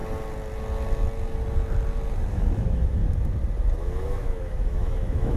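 Motor scooter under way, with heavy wind noise buffeting the microphone. The engine's steady note shows under the wind, drops away about two seconds in, then rises and falls again near the end.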